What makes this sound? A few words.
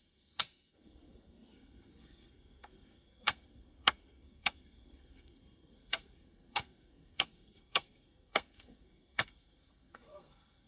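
tool strikes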